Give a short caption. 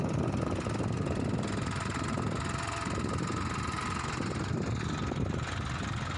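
Massey Ferguson 241 DynaTrack tractor's three-cylinder diesel engine running steadily while pulling a two-furrow reversible mouldboard plough through the soil.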